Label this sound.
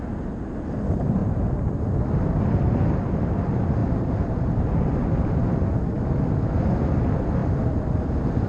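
wind noise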